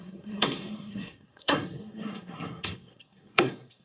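A kitten chewing a chicken scrap: sharp crunches, four of them about a second apart, over a low background hum.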